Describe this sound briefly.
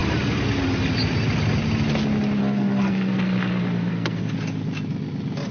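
A police motorcycle's siren winds down.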